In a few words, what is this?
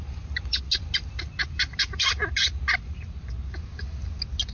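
monkey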